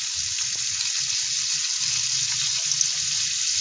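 Sliced onions sizzling steadily as they fry in hot rice-bran oil in a non-stick frying pan.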